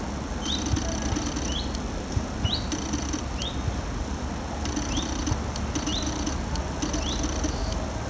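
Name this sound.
animal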